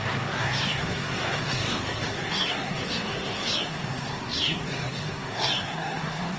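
A small bird chirping, short high chirps repeated about once a second, over a steady low hum.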